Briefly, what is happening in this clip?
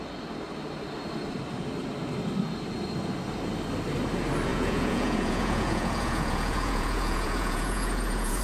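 Class 643 Talent diesel multiple unit moving along the platform, its diesel engines droning low under rail and wheel noise.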